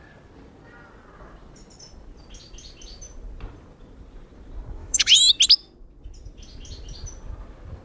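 European goldfinch twittering: scattered high chirps, with one loud, fast warbling phrase about halfway through.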